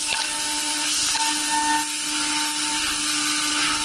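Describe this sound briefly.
CNC machining-centre spindle running an OSG AERO-O-ETS end mill at 18,000 rpm, roughing a block of A7075 aluminum. It makes a steady high whine over the hiss of cutting and flying chips.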